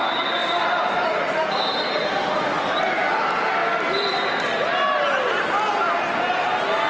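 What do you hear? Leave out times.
Loud, steady din of a crowded wrestling tournament hall: many voices of spectators and coaches talking and shouting over each other, with brief high-pitched tones now and then.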